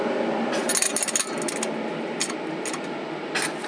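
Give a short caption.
Ratchet and combination wrench working the exhaust flange bolts as they are snugged up, giving short runs of sharp metal clicks and clinks.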